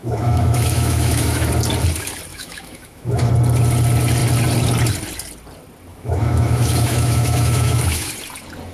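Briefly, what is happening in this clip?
Panasonic 16 kg top-load washing machine agitating a load of clothes in soapy water.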